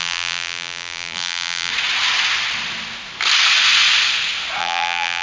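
Sounds of a roller hockey game: one loud, sharp smack about three and a half seconds in, typical of a stick shot or the puck hitting the boards, which echoes away over about a second above a steady rink hiss.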